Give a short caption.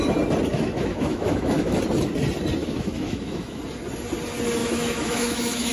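Commuter train rolling past on the tracks, its wheels clattering over rail joints.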